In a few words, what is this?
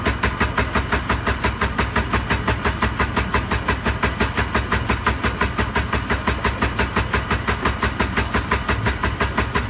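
boat engine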